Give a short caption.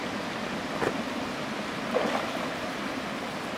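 Shallow rocky stream running steadily over stones.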